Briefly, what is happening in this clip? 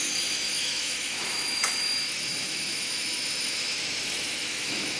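Steady hum and hiss of running workshop machinery.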